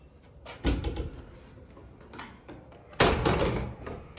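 Old hinged shaft door of a historic Schumacher elevator being worked by its handle: a knock about half a second in, then a loud bang with rattling as the door is slammed, followed by a few latch clicks near the end.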